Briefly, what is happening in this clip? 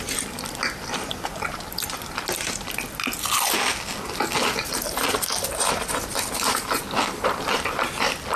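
Crunching and chewing of a piece of crispy breaded pork cutlet (katsu) dipped in sauce: many short crunches.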